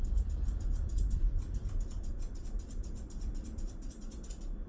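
Grooming scissors snipping rapidly through a cavoodle's coat, about seven snips a second, with a short pause about one and a half seconds in and stopping near the end.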